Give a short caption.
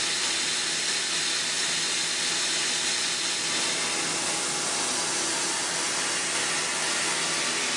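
CNC plasma torch cutting square steel tube: a loud, steady hiss of the arc and its air jet.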